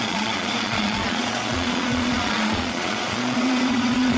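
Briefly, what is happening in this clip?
Electric mixer grinder (mixie) running at full speed, grinding soaked chana dal into a coarse paste. Its motor hum dips briefly a couple of times as the load shifts.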